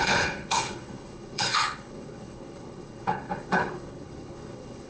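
A cooking utensil scraping and knocking against a frying pan as scrambled eggs are stirred and gathered: a quick run of strokes at the start, another a little later, a couple more past the middle, then it goes quiet.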